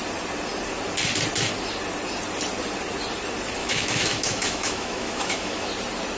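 A spoon clicking and scraping against the side of a mixing bowl in two short flurries, about a second in and again about three and a half seconds in, over a steady low hum.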